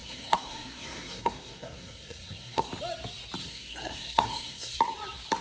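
Pickleball rally: a hard plastic ball being hit back and forth, making sharp, hollow pocks, about seven or eight of them at roughly one a second.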